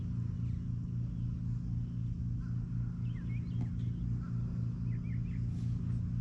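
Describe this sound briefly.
A steady low mechanical hum throughout, with small birds chirping briefly now and then.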